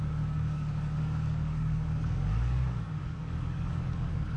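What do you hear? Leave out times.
Jeep engine running steadily, its note shifting briefly a few times.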